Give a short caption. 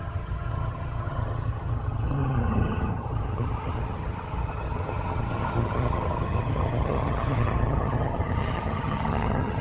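Helicopters flying over, a steady low drone of rotor and engine with no break.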